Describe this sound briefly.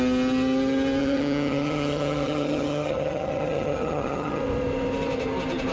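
50cc motorcycle engine.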